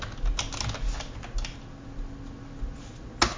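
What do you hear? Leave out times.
Computer keyboard typing.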